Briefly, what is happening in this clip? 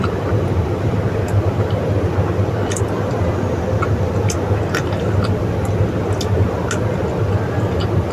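Closed-mouth chewing of a mouthful of natto (fermented soybeans): scattered small, wet mouth clicks over a steady low background hum.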